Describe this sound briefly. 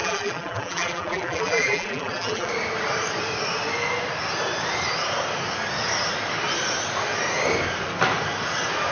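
Several electric RC off-road cars racing, their motors whining in overlapping tones that rise and fall in pitch as they accelerate and brake, over a steady hiss.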